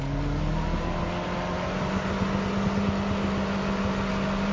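An off-road 4x4's engine revving up. Its pitch climbs over the first two seconds, then holds steady at high revs.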